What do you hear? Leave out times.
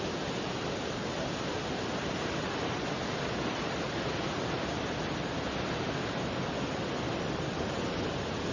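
Ocean surf breaking over a rocky shore: a loud, steady rush of churning water, with no single crash standing out.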